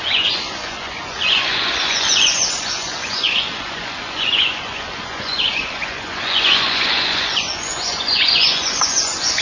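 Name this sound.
birds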